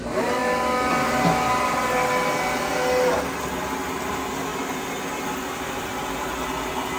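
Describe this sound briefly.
Axis servo drives of a Sunfirm CHT 5680 CNC lathe moving the turret carriage, heard as four separate runs of a pitched motor whine.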